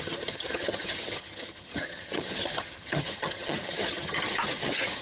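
A thin plastic packing bag rustling and crinkling in irregular crackles as an electric guitar is pulled out of it, with a few sharper clicks.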